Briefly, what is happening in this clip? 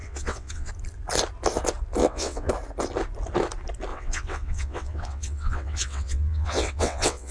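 Close-miked eating of fried dough sticks (youtiao) and soup-soaked pieces: continual chewing and biting with crisp crunching and wet mouth sounds.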